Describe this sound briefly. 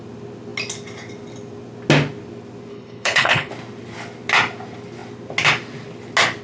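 A spoon knocking and scraping against a plastic mixing bowl while broccoli florets are tossed with seasoning: a few faint ticks.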